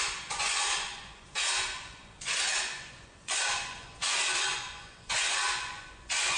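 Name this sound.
trowel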